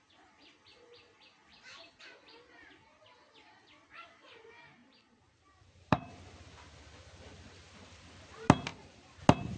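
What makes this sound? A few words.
knocks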